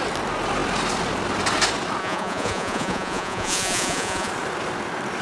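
Steady harbour noise of boat engines running, with wind on the microphone and a short hiss a little past halfway.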